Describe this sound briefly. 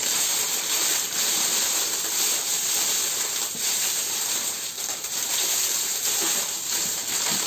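Clear plastic wrapping film crinkling and crackling in small irregular bursts as a child's hands pull and tear it off a large multipack of toilet paper rolls.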